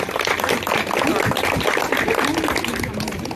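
A small crowd of onlookers applauding, a dense patter of hand claps that thins out near the end.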